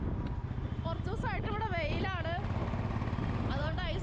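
Motorcycle engine running steadily at road speed, a constant low rumble. A person's voice talks over it between about one and two and a half seconds in.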